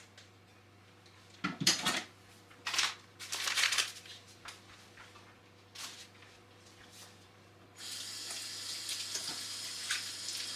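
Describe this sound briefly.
A few knocks and clatters of kitchenware.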